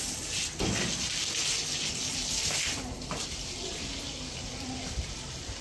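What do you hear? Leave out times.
Water running steadily.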